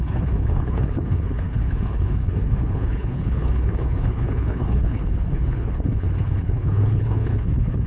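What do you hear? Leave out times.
Yamaha Ténéré 700's parallel-twin engine running steadily as the motorcycle is ridden off-road.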